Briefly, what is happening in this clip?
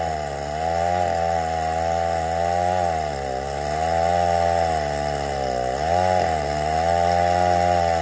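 Chainsaw mounted in an Alaskan mill running while ripping a slab off an oak round.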